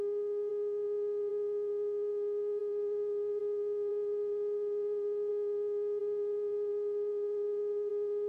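Videotape line-up tone (bars and tone): a single steady test tone that cuts off suddenly near the end, leaving a faint hum.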